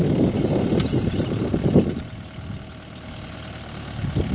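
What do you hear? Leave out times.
Mahindra Yuvo 575 DI tractor's four-cylinder diesel engine running under load as it pulls a tine cultivator through the field.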